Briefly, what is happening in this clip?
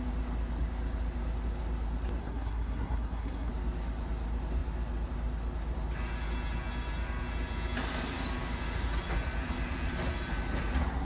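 City bus heard from inside at the driver's end.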